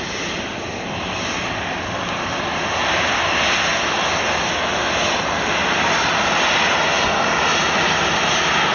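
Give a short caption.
Boeing 737-800's CFM56-7B turbofan engines at taxi power: a steady jet whine over a rushing roar.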